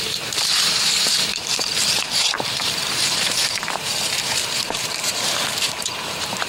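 Hands rustling in dry leaf litter and setting stones back onto a small cairn: faint scattered clicks and scrapes over a steady hiss.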